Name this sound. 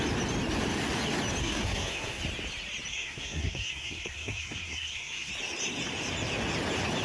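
ocean waves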